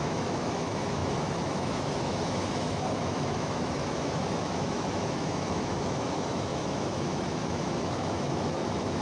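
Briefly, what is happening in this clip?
Blast furnace taphole during tapping: a steady, even rushing noise as flame and sparks jet from the taphole, with a faint low hum underneath.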